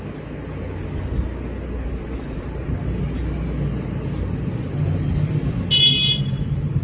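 Steady low rumble with a brief high-pitched tone, like a honk, a little over five and a half seconds in.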